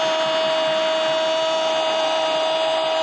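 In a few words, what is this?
commentator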